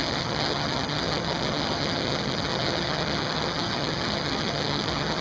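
Small waterfall and the stream below it rushing through a rocky gorge, a steady, unbroken roar of falling and churning water.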